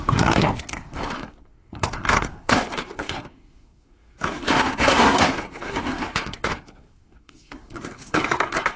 Sound effects > Other mechanisms, engines, machines
A manual lever-operated can crusher with associated sounds. Recorded with a TASCAM DR-05X.